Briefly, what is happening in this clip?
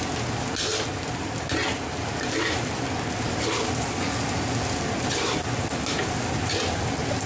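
Fried rice sizzling in a steel wok while a metal spatula scrapes and tosses it.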